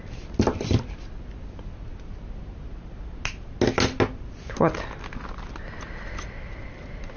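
A few light clicks and crinkles of hands handling candle wicks, small metal wick tabs and their plastic bags, with a short cluster of sharp clicks about three and a half seconds in.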